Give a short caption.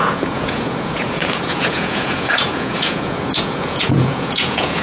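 Close-up sounds of a person eating pan-fried foods.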